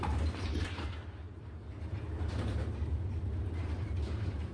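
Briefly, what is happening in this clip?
Inside an Iveco Urbanway city bus on the move: a steady low rumble from the drivetrain and road, with many short rattling clicks from the cabin fittings.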